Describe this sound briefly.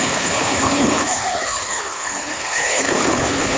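EGO 14-inch cordless electric chainsaw running and cutting through a wooden beam with a steady electric whir.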